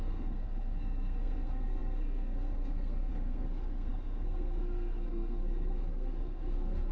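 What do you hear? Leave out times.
Running noise inside an electric JR commuter train travelling at speed.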